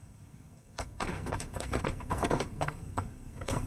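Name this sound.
rustling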